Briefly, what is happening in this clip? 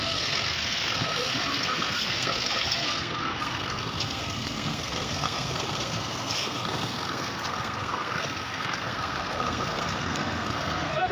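An engine running steadily.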